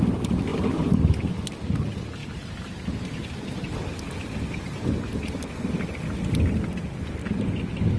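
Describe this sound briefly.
Heavy rain pouring.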